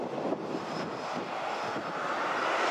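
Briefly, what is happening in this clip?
Jet airliner engines at taxi power.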